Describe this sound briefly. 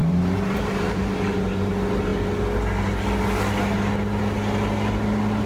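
Mitsubishi 4M40 2.8-litre four-cylinder turbo diesel heard from inside the cab while driving.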